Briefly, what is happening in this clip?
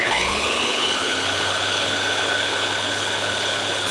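Benchtop belt sander switched on.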